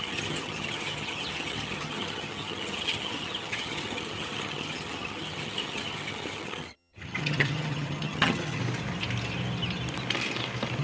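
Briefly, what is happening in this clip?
A crowd of day-old quail chicks peeping and rustling as they are handled and moved from the hatching tray into a plastic basin.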